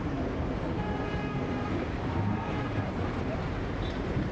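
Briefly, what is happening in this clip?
Busy road traffic running steadily, with car horns honking.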